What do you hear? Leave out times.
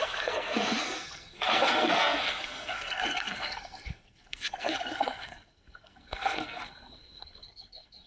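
Water sloshing and splashing as a man wades into a shallow creek.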